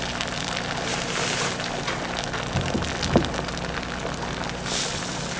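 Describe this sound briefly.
Beaten eggs sizzling in a square nonstick pan as they are stirred with chopsticks into scrambled egg, with scattered light clicks of the chopsticks against the pan and a steady low hum underneath.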